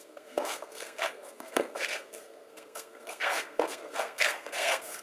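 Tennis rally on a clay court: shoes scuffing and sliding on the clay as the player moves, with a few sharp pops of racket strikes and ball bounces at irregular intervals.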